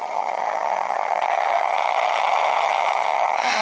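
A baby monitor's built-in soothing sound playing through its small speaker: a steady rushing noise with no tune or beat, stepping up in level about one and a half seconds in.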